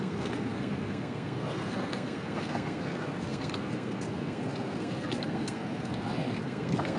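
Shallow water sloshing and splashing steadily around a person's legs and hands as he wades along a muddy bank and reaches into the water.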